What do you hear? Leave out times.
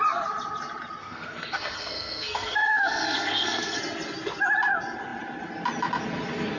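Recorded animal calls played back as sound clips triggered from laptops and controllers.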